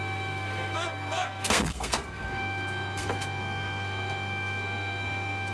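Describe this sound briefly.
M109 Paladin self-propelled howitzer firing, heard from inside the turret.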